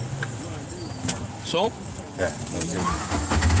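Motor vehicle engine running close by, a low steady rumble that grows louder near the end. About two seconds in there is one short, loud, rising voice-like call.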